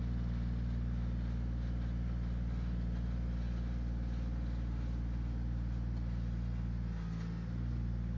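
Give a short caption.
Compact 25 hp diesel tractor engine running steadily under load as it drags a rear box blade through loose dirt.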